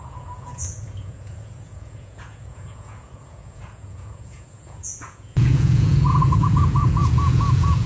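Outdoor bird calls: a few brief high chirps, then, after a loud low rumble sets in suddenly about five and a half seconds in, a bird calling a quick run of repeated notes, about four a second, for around three seconds.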